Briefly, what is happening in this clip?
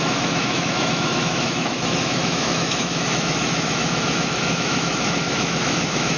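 ZCU-class diesel-electric locomotive idling steadily, heard up close beside its engine compartment: a constant low engine hum with no change in speed.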